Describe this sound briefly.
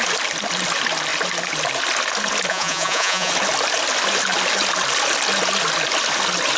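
Steady running-water sound like a trickling stream.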